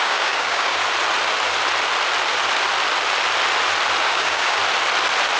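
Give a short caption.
Steady rain on nylon tent fabric, a continuous even patter.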